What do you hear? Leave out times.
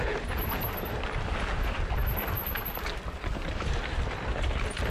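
Mountain bike descending fast over rough ground: heavy wind rumble on the microphone with the bike's chain and frame rattling and clattering continuously over rocks.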